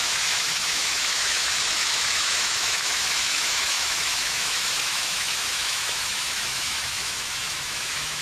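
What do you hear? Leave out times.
Water splashing and rushing in a fountain, a steady hiss that slowly fades as the fountain falls behind, with faint voices underneath.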